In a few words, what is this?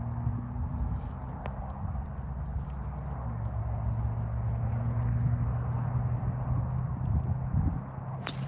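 golf club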